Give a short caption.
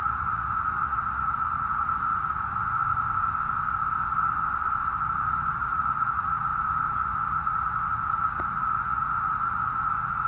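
Chorus of Brood V periodical cicadas: a steady, unbroken drone held at one pitch.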